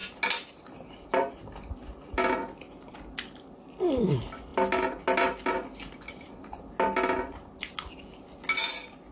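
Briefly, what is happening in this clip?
A plastic spoon scraping and tapping against a plate to gather the last of the rice.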